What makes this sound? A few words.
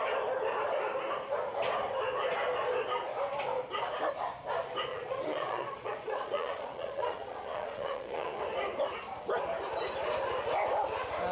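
dogs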